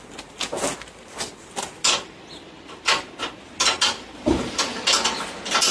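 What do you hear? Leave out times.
Steel tow bar and the bumper's metal frame knocking and clanking irregularly as they are handled and fitted together.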